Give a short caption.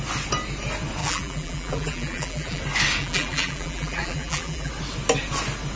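A hand tossing and rubbing mechlouch pasta strips in a metal pot: scattered soft rustles and light clicks, at irregular moments, as the pieces brush and tap against the pot.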